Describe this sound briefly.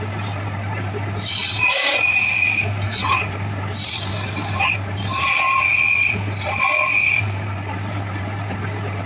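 Wood lathe running with a steady low hum while a hand-held steel turning tool scrapes at the spinning wooden goblet blank in repeated cutting strokes.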